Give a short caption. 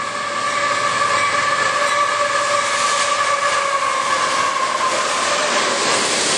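Freight train locomotive horn.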